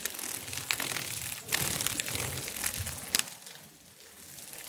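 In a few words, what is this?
rustling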